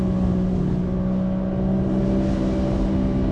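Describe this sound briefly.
Jet ski engine running steadily at speed.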